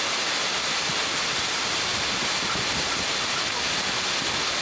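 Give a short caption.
Steady rushing noise of running water, even and unbroken.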